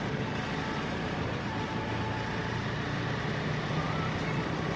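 Motorcycle engine running steadily while riding at road speed, with wind and tyre noise.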